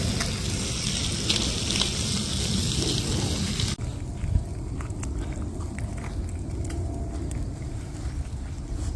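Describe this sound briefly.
Bacon rashers sizzling in frying pans over campfire embers, a steady hiss with spitting crackles.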